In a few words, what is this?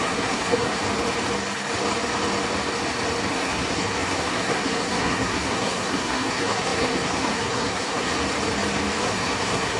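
blender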